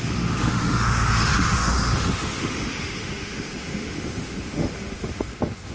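Wind buffeting the microphone over surf breaking on the shore, swelling loudest about a second or two in and easing after, with a few short crackles near the end.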